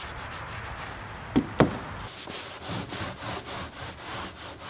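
Small paint roller rolling paint onto a plywood panel: a steady rubbing made of many quick, evenly repeated strokes. Two short, louder sounds come just under two seconds in.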